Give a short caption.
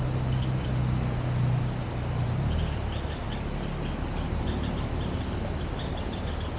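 Steady, high-pitched insect chorus.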